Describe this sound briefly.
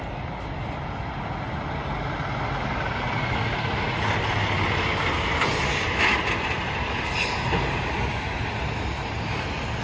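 Diesel semi-trucks pulling through a junction one after another, engines running and tyres rolling, the noise swelling as each one passes. A few sharp clanks from the rigs come through.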